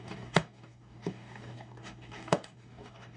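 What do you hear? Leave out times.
Kraft cardboard shipping box being handled and folded open by hand: a few sharp cardboard snaps and knocks, about four loud ones, with softer handling noise between. A steady low hum runs underneath.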